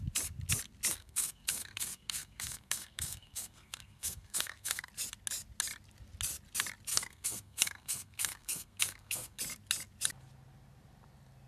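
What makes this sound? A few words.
hand tool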